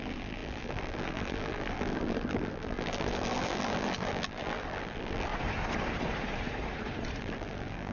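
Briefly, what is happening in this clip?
Riding noise from a mountain bike on a loose gravel and dirt track: a steady rush of wind over the microphone and tyres on the ground, with scattered clicks and rattles from stones and the bike.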